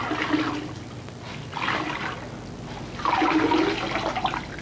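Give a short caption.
Water splashing and pouring in three short bursts.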